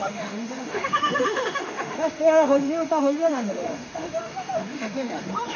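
People talking, several voices.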